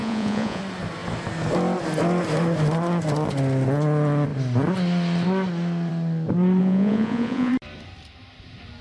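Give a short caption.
Ford Escort Mk1 rally car's engine revving hard on a gravel stage, its pitch climbing and falling again and again through gear changes.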